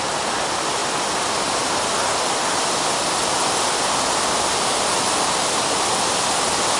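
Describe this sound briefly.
Gullfoss, a large waterfall on Iceland's Hvítá river, making a steady, even rush of falling water.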